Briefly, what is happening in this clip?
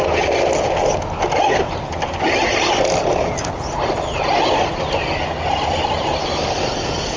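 Traxxas RC car driving over a grass lawn in about four bursts of acceleration, its motor rising and falling in pitch.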